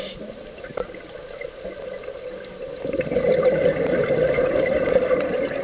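Muffled underwater noise recorded through a dive camera's housing, getting louder with a bubbling gurgle about three seconds in, typical of a scuba diver's exhaled bubbles.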